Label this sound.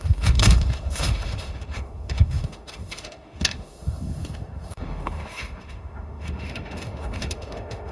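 forks on grill rack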